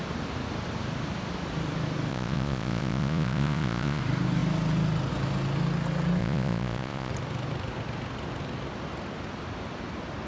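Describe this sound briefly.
Motorcycle engine running under load on a rough gravel road, heard from the bike itself, its pitch rising and falling as the rider accelerates and eases off.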